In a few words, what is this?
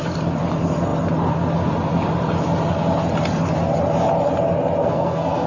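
vehicle engine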